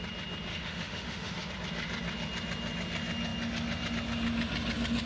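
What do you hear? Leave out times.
Diesel locomotive approaching and passing at speed.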